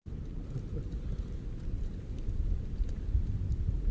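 Wind buffeting the microphone on an open boat: a low, gusty rumble that cuts in suddenly a fraction of a second in.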